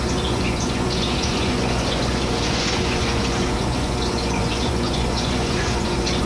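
Steady background hiss with a constant low hum and a faint steady tone, sprinkled with faint crackles; no single distinct event.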